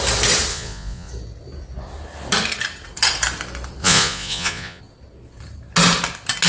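Metal dalgona tools, a star-shaped cookie cutter and a flat press, clinking and knocking against a stainless-steel tray in a handful of separate sharp knocks. The loudest comes about four seconds in, with two more near the end.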